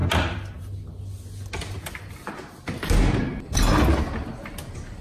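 Glass jar set down on a refrigerator door shelf with two sharp knocks. A loud low thud about three seconds in, with another knock just after, from the refrigerator door being swung shut.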